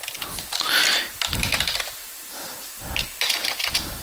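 Computer keyboard keys typing in a few short runs of clicks, as a search term is entered.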